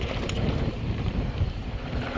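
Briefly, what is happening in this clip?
Wind buffeting the microphone of a camera on a mountain bike ridden along a dirt trail, a heavy steady rumble. Frequent short knocks and rattles from the bike and tyres running over the rough ground are scattered through it.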